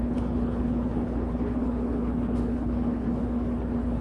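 A steady low hum with one constant tone over a bed of low noise, unchanging throughout.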